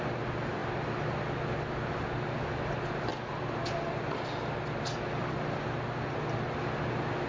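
Steady hum and hiss of an indoor tennis hall's air handling, with a few faint sharp knocks of tennis balls struck by rackets in the middle of the stretch.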